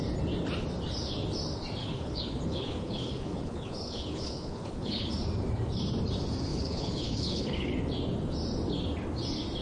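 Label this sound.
songbird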